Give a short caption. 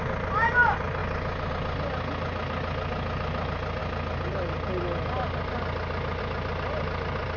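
Mahindra Bolero SUV engine revving in repeated surges.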